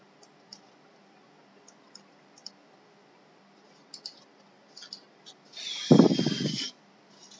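Computer mouse clicking, a scatter of faint, short clicks, followed near the end by a much louder noisy burst lasting about a second.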